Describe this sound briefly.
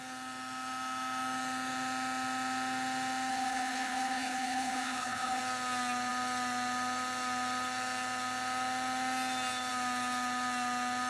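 Handheld rotary tool with a cutoff disc running at steady high speed with a constant whine, used to grind down a small plastic tablet button.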